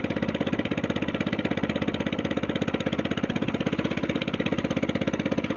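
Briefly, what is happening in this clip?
Small outrigger fishing boat's motor running steadily under way.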